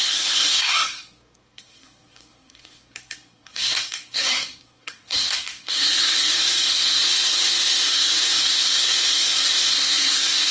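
Craftsman cordless drill running under load as it bores a dowel-pin hole into an engine block through a drill-fixture bushing. It runs in three bursts: a short one at first, then a few knocks and clicks, then a long steady run of about five seconds and a brief final burst. A cheap drill that isn't cutting well.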